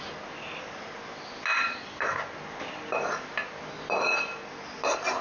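A serving spoon clinking and scraping against a ceramic plate and pan as sweet-and-sour vegetables and sauce are spooned over fried fish: a run of about eight sharp clinks, starting about one and a half seconds in.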